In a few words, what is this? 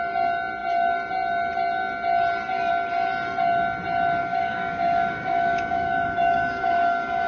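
level crossing bell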